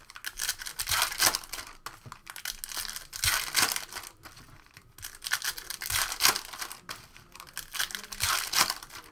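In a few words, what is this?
foil wrapper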